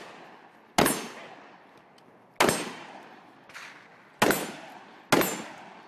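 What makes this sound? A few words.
pistol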